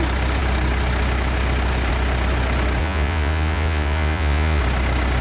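Case 580 backhoe loader's diesel engine running steadily, a deep, even drone with no revving.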